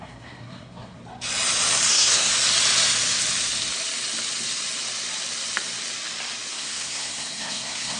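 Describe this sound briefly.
Salmon fillets sizzling as they fry in a hot pan.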